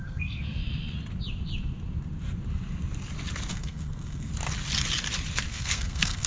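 Dry grass and leaf litter crackling and rustling under a hand in the second half, over a low steady rumble of wind on the microphone. A few short bird chirps come about half a second in.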